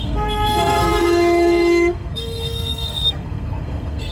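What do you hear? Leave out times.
Heavy traffic in a congested street. A large vehicle's engine runs close by with a deep rumble for the first two-thirds.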